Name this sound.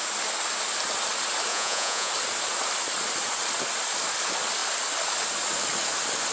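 stream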